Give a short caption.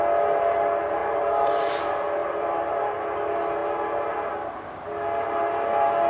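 Norfolk Southern diesel freight locomotive's multi-chime air horn blowing long blasts as the train approaches.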